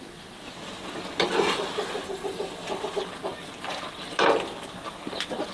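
A chicken clucking: a quick run of short clucks starting about one and a half seconds in. About halfway through comes one loud, sharp, short sound.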